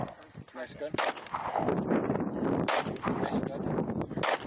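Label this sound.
gunshot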